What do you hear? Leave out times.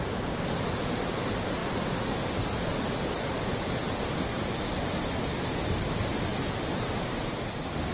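Muddy river in flood rushing in whitewater rapids over and between boulders: a loud, steady rushing of water.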